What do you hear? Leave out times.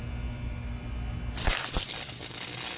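Steady electrical buzz at power-pole equipment.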